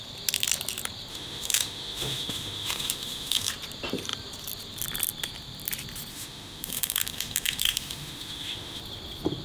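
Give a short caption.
Insects chirring steadily in a high, finely pulsing drone.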